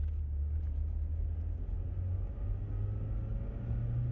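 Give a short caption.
Toyota MR2 (SW20) mid-mounted four-cylinder engine heard from inside the cabin under acceleration with a manual gearbox.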